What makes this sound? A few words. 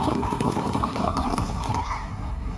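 pouring coffee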